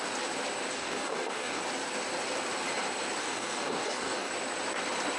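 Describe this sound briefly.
Automated tray-stripper packaging line running: belt conveyor and side grip belts give a steady mechanical rushing noise.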